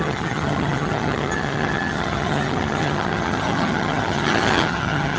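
Heavy diesel engine of a large container-handling forklift running steadily under load, with a faint high whine partway through.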